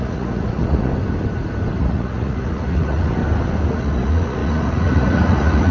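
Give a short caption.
Loud, steady running noise of a moving vehicle, a rumble with hiss across the range.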